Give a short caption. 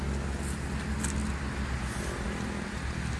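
Wind buffeting the microphone: a loud, low, uneven rumble.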